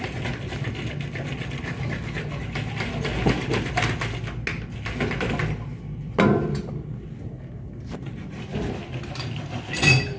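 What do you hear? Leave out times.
Metal hand tools and pipe fittings clinking and clattering as they are handled and set down during plumbing work, with scattered sharp knocks and a few louder clanks.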